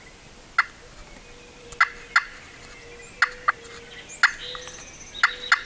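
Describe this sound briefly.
Turkey calling.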